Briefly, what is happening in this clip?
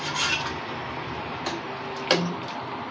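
A plastic ladle stirring vermicelli boiling in a pot of water, scraping and knocking against the pot.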